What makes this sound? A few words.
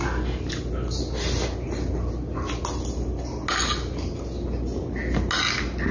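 cutlery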